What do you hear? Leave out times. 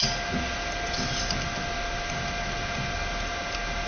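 A few small metallic clicks as a steel ball bearing held in forceps snaps against a stepper motor's magnetic rotor.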